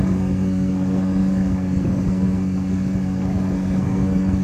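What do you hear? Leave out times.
Boat outboard motor running at a steady pitch, with a rush of wind and water over it.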